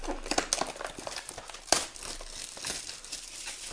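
Clear plastic wrapper crinkling and tearing as it is pulled off a trading-card box, with a run of small crackles and one sharper snap a little after one and a half seconds in.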